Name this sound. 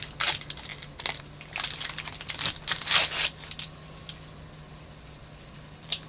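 paper rustling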